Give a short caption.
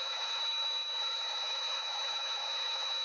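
A wood lathe running with a steady whine while sandpaper hisses against the spinning wood. After a cut, turning tools scrape and shave the spinning blank, the loudest part.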